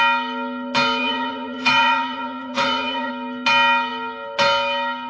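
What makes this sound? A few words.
church bell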